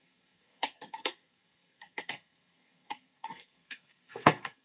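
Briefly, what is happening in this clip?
A paintbrush clicking and tapping against its paint, with short scrubbing rustles as paint is picked up and mixed: a scatter of small sharp clicks and knocks.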